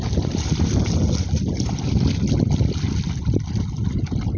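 Shallow muddy water sloshing and splashing around a wading person's hands and legs, under a steady low rumble of wind on the microphone.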